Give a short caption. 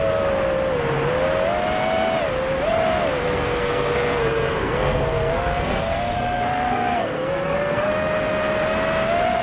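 Small 3D-printed 210-size FPV racing quadcopter's brushless motors and propellers whining, heard from its onboard camera, the pitch rising and falling with throttle.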